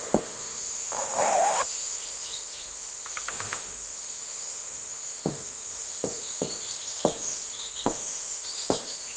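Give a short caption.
Steady high-pitched cricket-like chirring.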